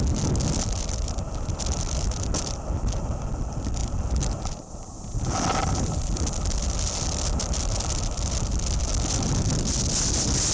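Loud storm surf churning and breaking against a groyne, with strong wind buffeting the microphone as a heavy rumble. The noise dips briefly about four and a half seconds in, then comes back, and the hiss of foam and spray is strongest near the end.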